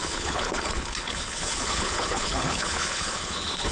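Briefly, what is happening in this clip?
Mountain bike rolling fast down a dirt forest trail: a steady rough noise of tyres on the ground, with frequent sharp knocks and rattles as the bike goes over bumps. Wind rumbles on the camera microphone underneath.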